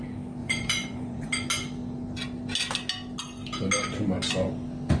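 Cutlery clicking and scraping against a plate, many short light knocks at irregular intervals, over a steady low hum.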